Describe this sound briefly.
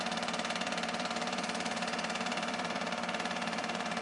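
Film loop projector running: a steady motor hum with the even whirr of its mechanism, unchanging throughout.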